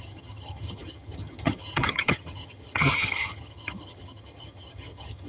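A quick cluster of sharp clicks a little over a second in, followed by a short rushing noise lasting about half a second and one more faint click, against faint background hiss.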